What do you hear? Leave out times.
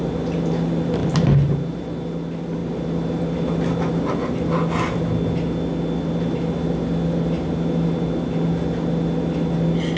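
A steady machine hum holding one pitch throughout.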